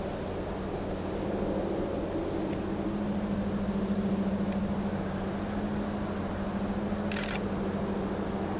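Low, steady drone of a DD51 twin-engined diesel-hydraulic locomotive hauling a freight train, swelling a little midway. There are faint high bird chirps, and a brief hiss about seven seconds in.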